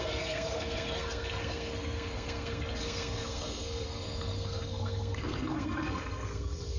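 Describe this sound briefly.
Commercial toilet's chrome flushometer valve flushed by its handle: a sharp clunk as the valve opens.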